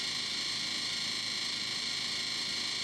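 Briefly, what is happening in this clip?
Miele WMV960 front-loading washing machine spinning, giving a loud, steady noise with a high-pitched whine in it. The owner takes it for a spin vibration fault.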